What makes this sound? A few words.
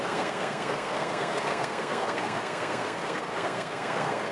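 river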